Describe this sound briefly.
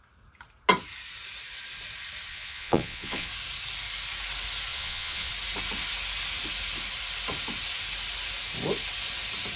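Raw diced chicken sizzling steadily on the preheated non-stick plates of a Tefal Optigrill Elite contact grill.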